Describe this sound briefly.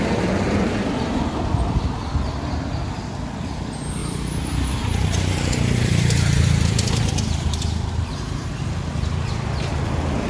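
Road traffic: motor vehicles passing one after another, with engine rumble and tyre noise swelling and fading.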